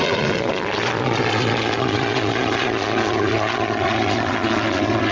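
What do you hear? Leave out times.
Hawker Fury biplane's supercharged Rolls-Royce Kestrel V-12 engine and propeller running steadily in flight.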